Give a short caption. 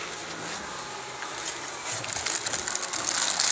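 Crinkling plastic and rustling packaging as a hand handles cables, foam inserts and a plastic-wrapped PTZ camera in a cardboard box: a steady rustle with many small crackles and clicks.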